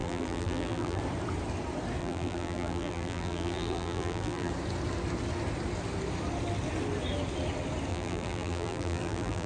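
Steady splashing of a pond fountain's jets falling back into the water.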